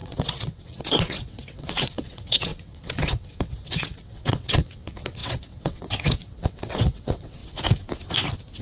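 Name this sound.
slime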